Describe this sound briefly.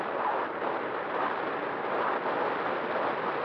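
Air rushing past a Bixler RC foam plane in flight.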